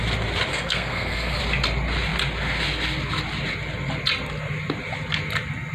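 Scattered sharp clicks and crackles of a pizza slice being handled and bitten into, over a low steady hum that drops away about halfway through.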